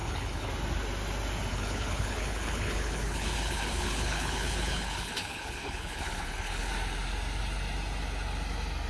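Heavy four-axle box truck's diesel engine running with a steady low rumble as it drives slowly past. The sound dips briefly about five and a half seconds in, with a short click, and falls away near the end as the truck moves off.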